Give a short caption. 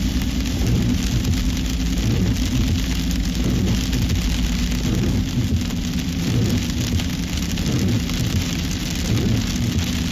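A car driving along a highway: a steady low rumble of engine and tyres on the road, with a continuous hiss over it.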